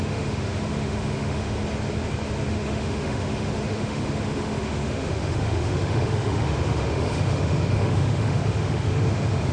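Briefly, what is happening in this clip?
Cummins ISL9 inline-six diesel engine of a NABI 40-foot transit bus, heard while the bus is moving, with next to no transmission whine.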